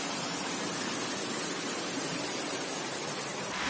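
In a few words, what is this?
rain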